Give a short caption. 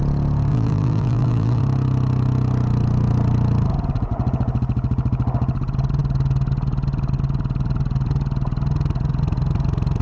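2021 Husqvarna 701 supermoto's single-cylinder engine, fitted with a Wings exhaust, running steadily under way on a dirt trail.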